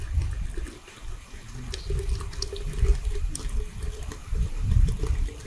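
Liquid pouring into a glass bottle packed with berries and sugar, an uneven rush with a tone that rises as the bottle fills.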